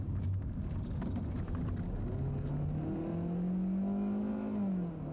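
Hyundai Accent's 1.6-litre four-cylinder engine heard from inside the cabin while accelerating, over road rumble. The engine note climbs for a couple of seconds, drops as the automatic transmission shifts up about five seconds in, then holds steady.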